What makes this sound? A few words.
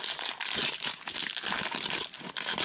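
card pack wrapper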